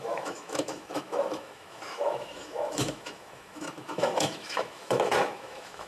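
Tailor's shears snipping fabric to trim a seam allowance even, amid cloth rustling; several sharp snips stand out in the second half.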